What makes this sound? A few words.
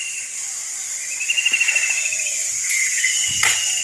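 bird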